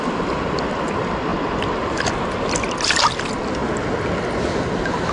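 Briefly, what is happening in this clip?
Steady rushing of river water flowing past.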